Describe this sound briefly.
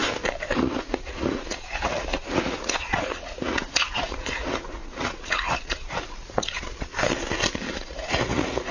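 Frozen foam ice being bitten and chewed right at a clip-on microphone.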